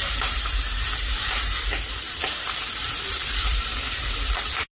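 Bok choy and other greens sizzling in butter in a nonstick frying pan while a spatula stirs them, with irregular light taps and scrapes of the spatula against the pan. The sound cuts off abruptly near the end.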